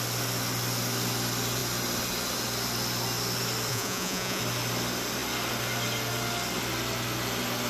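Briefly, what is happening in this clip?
A steady low machine hum with a faint, even hiss over it.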